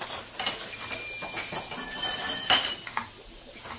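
Kitchen clatter: dishes and cutlery clinking, with a few short ringing tones and a brief rush of noise a little over two seconds in.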